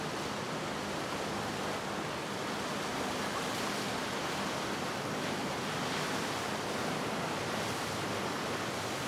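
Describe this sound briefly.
Steady wind rushing over the microphone and the wash of open water, with a faint low engine hum from a passing motor boat underneath.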